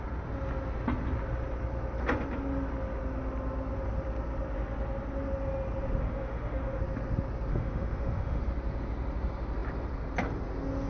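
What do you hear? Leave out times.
Kobelco SK140 hydraulic excavator's diesel engine running under load, with a steady whine over a low drone. A few sharp knocks as the bucket digs into crushed stone.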